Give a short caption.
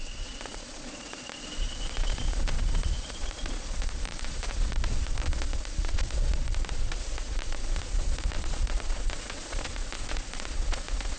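Patriot Sticks stickless sparkler burning.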